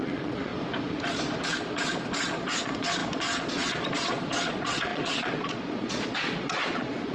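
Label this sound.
ratchet wrench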